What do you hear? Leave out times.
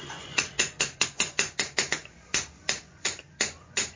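Hammer blows on a steel drift, driving a wheel bearing into an aluminium motorcycle wheel hub.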